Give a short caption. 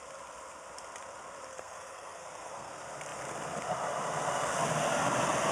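Electric light rail train approaching and passing close by.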